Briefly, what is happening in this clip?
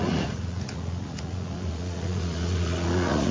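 Motor vehicle engines passing close by.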